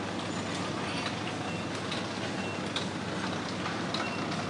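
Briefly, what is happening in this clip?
Supermarket ambience: a steady low hum with indistinct background voices, scattered small clicks, and occasional short high beeps.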